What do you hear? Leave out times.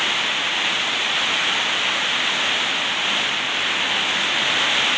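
Heavy rain with wind, pouring steadily onto corrugated metal roofs and a puddled concrete yard.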